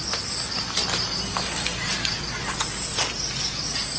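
Insects chirping in a steady, rapidly pulsing high trill over a fainter thin high whine, with a handful of sharp clicks and knocks scattered through it.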